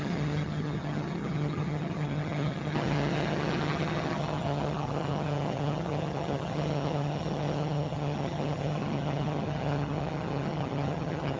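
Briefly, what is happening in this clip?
Boeing 737 BBJ's jet engines running at low power, a steady loud rumble with a low hum.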